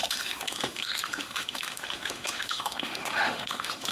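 Close-up wet chewing and lip-smacking of people eating sauce-covered chicken wings off the bone, a quick irregular run of sharp smacks and clicks.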